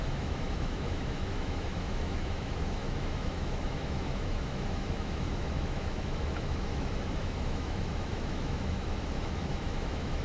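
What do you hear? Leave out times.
Steady roar of airflow and engines inside an Airbus A320 cockpit on approach with flaps extended, deepest in the low range, with a faint steady high whine over it.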